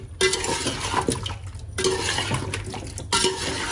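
Long metal spatula stirring wet chicken pieces in yogurt and ginger-garlic masala in a large metal pot: a scraping stroke against the pot about every second and a half, with clinks of metal on metal and the squelch of the wet mixture.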